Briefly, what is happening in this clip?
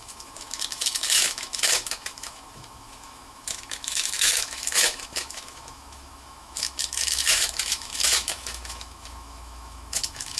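Foil trading-card packs being torn open one after another.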